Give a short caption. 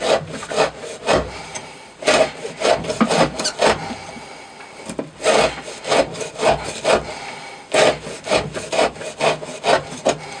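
Chris Reeve Sebenza 21 folding knife with an S35VN blade slicing down through rope on a wooden block, cut after cut in an edge-retention rope-cutting test.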